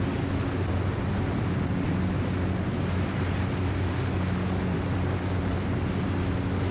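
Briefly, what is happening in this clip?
Single-engine propeller light aircraft in flight, heard from a camera on the wing: a steady engine and propeller drone under heavy wind rush from the airflow.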